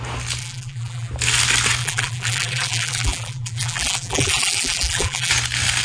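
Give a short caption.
A crinkly plush dog toy rustling and crackling in irregular bursts as it is shaken and pulled in a tug-of-war with a puppy.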